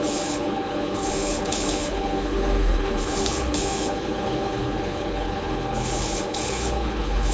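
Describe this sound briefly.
Aerosol spray paint can spraying in short bursts: about fourteen brief hisses, mostly in quick pairs, as a small diecast car body is coated.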